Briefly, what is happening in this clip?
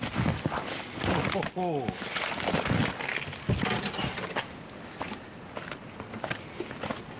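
Footsteps crunching in snow and brush, with irregular scuffs and light knocks, as a trapped fisher is worked out of a trap among fallen logs.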